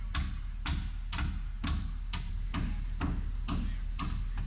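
Hammer blows driving nails into wooden roof-truss framing, a steady rhythm of about two sharp knocks a second over a low steady hum.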